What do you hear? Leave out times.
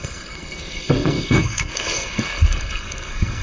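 Handling of a baitcasting rod and reel: light rustling and low knocks.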